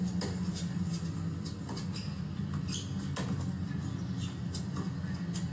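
Tennis rally on a hard court: sharp pops of racquets striking the ball and the ball bouncing, the two strongest about three seconds apart, with lighter clicks in between, over a steady low hum.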